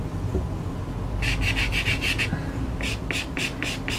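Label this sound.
pastel pencil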